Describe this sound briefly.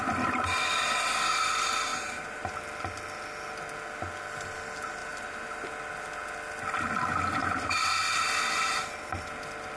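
Scuba diver's regulator underwater.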